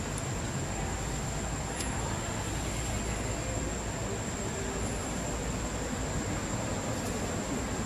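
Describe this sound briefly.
Steady outdoor background noise with a continuous high, thin whine throughout.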